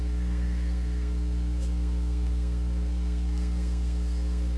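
Steady low electrical hum with a faint hiss behind it, unchanging throughout; no sound of the work on the page stands out.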